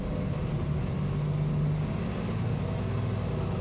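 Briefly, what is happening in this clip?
Ikarus 127V city bus heard from inside, under way: the diesel engine and drivetrain running with road noise, the engine note shifting as the bus speeds up and slows.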